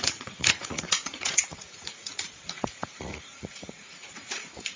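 Scattered light clicks and taps at an irregular pace, a few more in the first second or so, then sparser.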